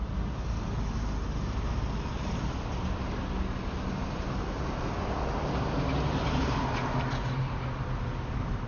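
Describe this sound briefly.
Road traffic noise.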